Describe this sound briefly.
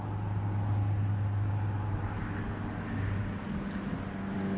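Engine drone with a steady low hum.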